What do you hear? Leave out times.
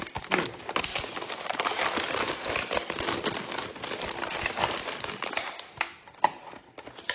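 A silver foil snack bag crinkling as it is opened and handled, with a clear plastic cookie tray rustling as it is pulled out.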